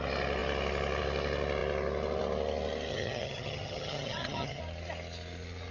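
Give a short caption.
Road traffic outside: a steady low rumble.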